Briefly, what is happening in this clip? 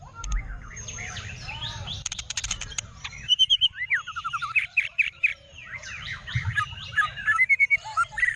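White-rumped shama singing loudly and almost without pause: runs of rapid, evenly repeated trilling notes mixed with clear whistles and fast sweeping glides.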